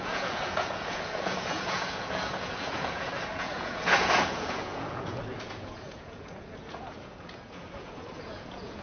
am Marktplatz räumen Händler ihre Stände zusammen und verladen sie auf Transporter und LKWs | on the marketplace traders remove their stalls and load them on trucks and vans
Deutschland, European Union, 18 June 2013, 18:15